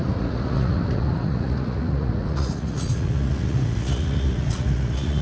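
Steady low rumble of motor traffic going by, with a few light clicks about halfway through and again near the end.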